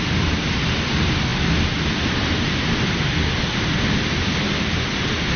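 Steady noise of a waterfall and running water, even and unbroken.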